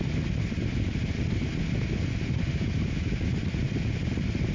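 Prusa Mini fused-deposition 3D printer running mid-print, a steady whir from its fans and motors as it lays down layers.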